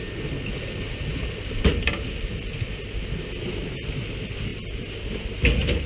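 Steady rushing noise aboard a pole-and-line fishing boat at sea: water splashing alongside the hull and wind on the microphone over a low engine rumble. Sharp knocks come about one and a half seconds in and again near the end.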